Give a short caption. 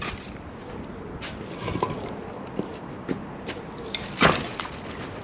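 Broken concrete blocks and brick rubble clattering and knocking as they are thrown into a skip: scattered sharp knocks and cracks.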